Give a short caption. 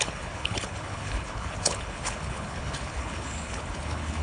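Small forest brook trickling over stones.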